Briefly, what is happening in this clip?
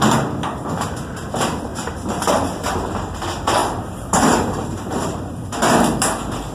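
Footsteps on the steel grating deck of an autorack rail car.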